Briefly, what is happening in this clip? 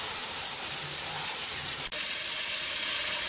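Hot water from a garden hose gushing and splashing into a stainless steel brew kettle.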